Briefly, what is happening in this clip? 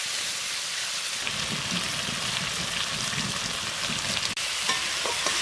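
Fish frying in hot oil in a pan: a steady sizzle with a few light clicks.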